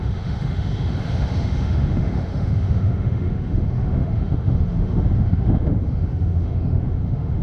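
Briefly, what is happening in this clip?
Boat engine running.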